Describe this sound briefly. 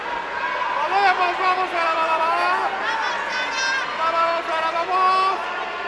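Raised voices calling out in an arena hall, higher-pitched than the commentary, coming and going over a steady background of hall noise.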